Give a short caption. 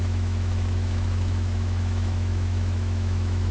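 Steady low electrical hum with a couple of fainter higher hum tones and an even hiss underneath, unchanging throughout: the recording's own noise floor with no other sound.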